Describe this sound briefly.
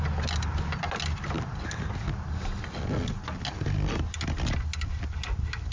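Hand wrench clicking and clinking against a nut and the surrounding metal while a nut on the exhaust back pressure sensor tube is tightened.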